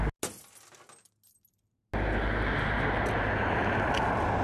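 Engine and wind noise of a motorcycle on the move, cutting off abruptly a moment in, falling to near silence for almost two seconds, then returning just as suddenly.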